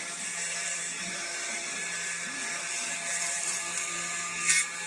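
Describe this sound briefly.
Small CNC engraving machine's spindle running with its bit carving into a wooden plaque: a steady high-pitched sound with several steady tones over a cutting hiss.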